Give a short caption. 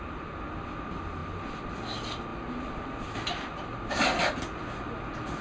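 A utility knife slitting the packing tape on a cardboard box: short scratchy slices.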